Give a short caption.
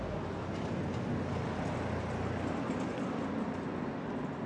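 Street traffic noise.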